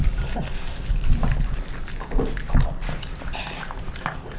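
Dog eating soft food from a stainless steel bowl: a steady run of wet chewing and licking with many short, irregular clicks.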